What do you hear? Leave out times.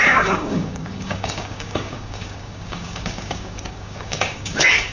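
A cat and a duck scuffling.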